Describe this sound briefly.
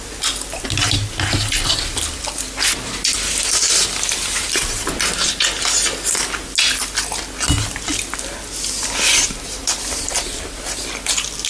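Eating by hand from a steel plate: fingers mixing rice with curry and tapping and scraping the plate, with chewing, in many short clicks and taps.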